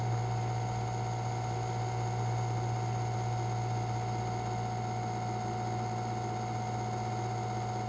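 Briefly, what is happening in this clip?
Multirotor drone's electric motors and propellers running, a steady buzzing whine at an even pitch.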